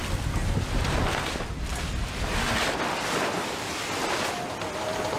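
Wind buffeting the microphone over water rushing past a sailing catamaran's hulls, with swells of spray and wash every second or so. The low wind rumble eases a little over halfway through.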